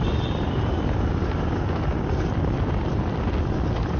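Steady low rumble of wind buffeting the microphone mixed with engine and road noise from a moving vehicle.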